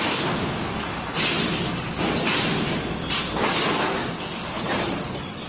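Heavy trucks rolling off a ferry's steel ramp onto the steel linkspan, their wheels setting off a series of loud thuds and clanks over a low engine rumble.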